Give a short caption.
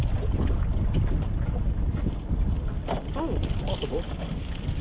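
Wind buffeting an action camera's microphone, a loud, steady low rumble, broken by scattered knocks and rattles from the crab pots being handled on the boat.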